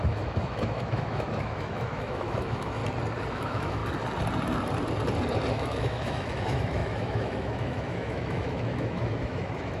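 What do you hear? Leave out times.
00 gauge model trains running past on the layout's track: a steady rumble with rapid clicking of the wheels over the rail joints.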